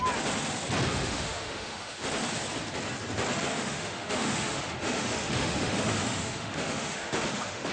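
Film battle din of massed musket and rifle fire with booms, running without let-up, with a couple of brief yells from the fighters.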